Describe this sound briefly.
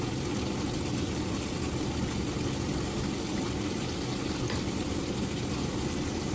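Shrimp and vegetables cooking in a non-stick frying pan, a steady wet sizzle and bubbling of their juices.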